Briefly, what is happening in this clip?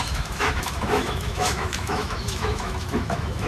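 A pack of German shepherds playing on a wet concrete patio: dog play noises with paws and claws scuffling and clicking on the ground.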